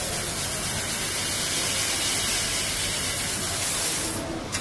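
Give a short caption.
750 W fiber laser cutting machine cutting sheet metal: a steady loud hiss of assist gas jetting from the cutting nozzle.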